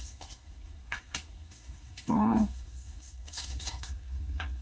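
Divination cards being handled and laid down on a cloth-covered table: a few soft clicks and snaps from the deck and the cards being set down. About halfway through comes a brief pitched vocal sound, which is the loudest thing.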